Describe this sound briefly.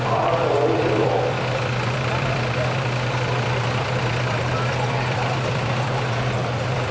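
Heavy super stock pulling tractor engine idling steadily, a constant low hum.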